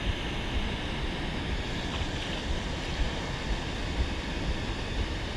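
Steady rushing of river water over a spillway, with wind rumbling unevenly on the microphone.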